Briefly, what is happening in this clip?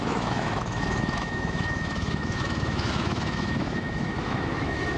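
Mil Mi-24 Hind attack helicopter flying past and banking. Its main rotor chops under a steady high whine from its twin turboshaft engines.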